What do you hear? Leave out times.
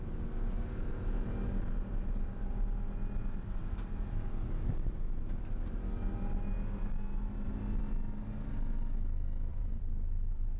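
BMW M235i Racing's turbocharged straight-six heard loud from inside the cockpit at speed on track, its pitch rising and falling as the driver accelerates and eases off through corners.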